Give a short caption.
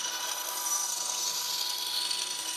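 Bandsaw cutting a thin sheet of wood: a steady whine from the running saw mixed with the noise of the blade going through the wood.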